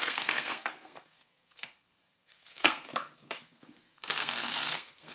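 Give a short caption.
A deck of tarot cards being shuffled by hand.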